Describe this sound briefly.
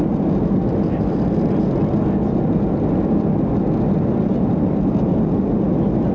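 Steady cabin noise of a Boeing 737-500 in flight, heard inside the cabin by a window over the wing: the constant drone of its CFM56-3 turbofan engines mixed with the rush of air along the fuselage.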